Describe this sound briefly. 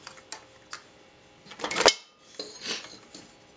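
Metal parts and hand tools clinking and clanking during top-end disassembly of a Harley-Davidson Twin Cam engine: a few light clicks.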